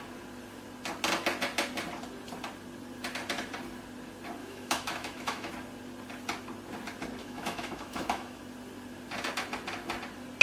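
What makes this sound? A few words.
stand mixer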